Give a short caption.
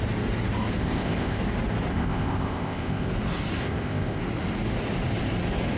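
NJ Transit commuter train, a cab car leading multilevel coaches, rolling past close by with a steady heavy rumble of wheels on rail.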